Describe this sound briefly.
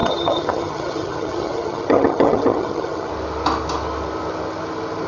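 Spatula stirring and scraping a thick tomato-onion masala around a kadhai in four short bursts of strokes, over the steady low sizzle of the masala roasting.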